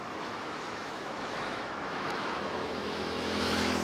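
Road traffic on a busy city street, vehicles going past, with one engine passing close and loudest near the end.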